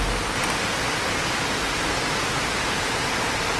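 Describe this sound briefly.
Steady rushing of a nearby stream, with scattered small clicks and taps from a knife cutting sausage and toppings on the pizza.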